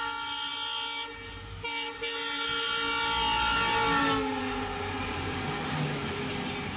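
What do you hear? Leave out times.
Twin WDP4D diesel locomotives sounding their horns almost continuously as they approach at speed, with three short breaks.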